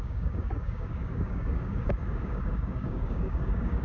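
Loud, steady low rumble of a car driving along a road, with a single sharp click about two seconds in.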